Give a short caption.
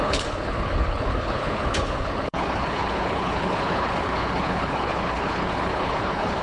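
Fire engines' engines running steadily at a fire scene, with voices in the background.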